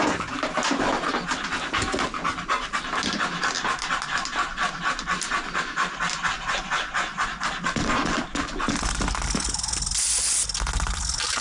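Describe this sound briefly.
A dog panting.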